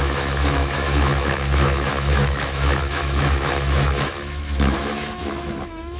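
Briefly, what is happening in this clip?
SAB Goblin 700 electric RC helicopter flying 3D aerobatics: the main rotor chops and whooshes over the whine of its electric motor and gear drive.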